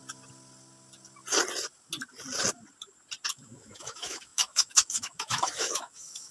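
People eating ripe mango slices: wet sucking, slurping and smacking mouth sounds in short irregular bursts.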